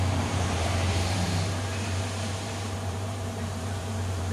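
A swarm of western honeybees in flight, a dense steady buzz over a strong low hum.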